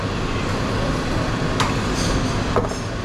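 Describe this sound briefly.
Steady noise of a busy commercial kitchen, the hood ventilation and equipment running.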